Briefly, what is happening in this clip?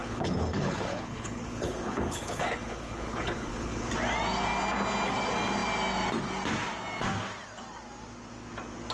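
Metal knocks and clanks as small scrap transformers are broken apart, repeated and irregular, over a steady machine hum.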